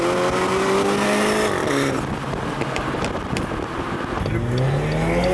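2016 Mini Cooper S with an Armytrix valvetronic performance exhaust accelerating hard: its turbocharged 2.0-litre four-cylinder climbs in pitch, drops sharply at a gear change about one and a half seconds in, and climbs again through the last second and a half, over steady road noise.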